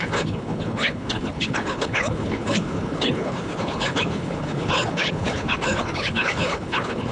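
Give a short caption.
A black skimmer colony calling: many short, repeated barking calls from several birds, overlapping one another, over a steady background hiss.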